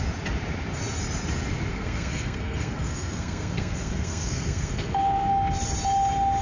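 Amtrak passenger train cars rolling past with a steady rumble of wheels on rails. Near the end a steady high squeal sounds twice in a row.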